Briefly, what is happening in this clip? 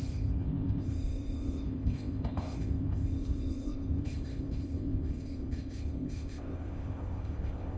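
Container ship in a storm: a steady low drone of engine and hull vibration with a constant hum, overlaid by repeated short, high squealing creaks from the ship's structure and fittings.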